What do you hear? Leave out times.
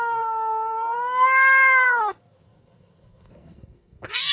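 Domestic cat meowing: a short meow.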